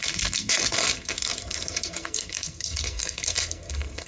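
Foil wrapper of a Pokémon Sun & Moon booster pack crinkling and tearing as it is opened by hand, with the loudest crackles in the first second.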